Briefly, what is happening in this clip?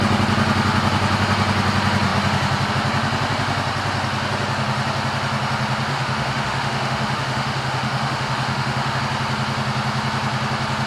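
2013 Honda CBR500R's parallel-twin engine idling steadily through its Yoshimura aftermarket exhaust.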